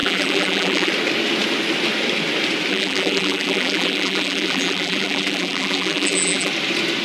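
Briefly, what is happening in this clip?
OO gauge model goods train running along the layout's track: a steady whirr and rumble of motor and wheels on the rails.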